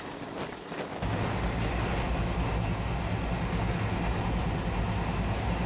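Passenger train running at speed. First come wind buffeting the microphone and sharp wheel clicks over the rail joints, heard through an open doorway. About a second in it changes abruptly to a louder, steady low rumble of the coach, heard from inside behind closed window glass.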